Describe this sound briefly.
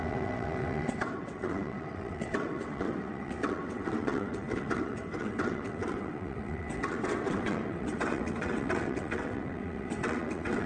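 Conveyor weight-sorting machine running, its belts giving a steady whine under frequent irregular clicking and clacking from the mechanism as items are weighed and sorted.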